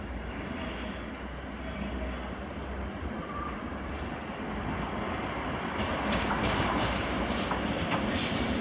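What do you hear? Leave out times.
Class 90 electric locomotive approaching and passing close by, growing steadily louder.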